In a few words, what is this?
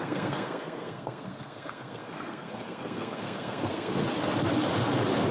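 ocean waves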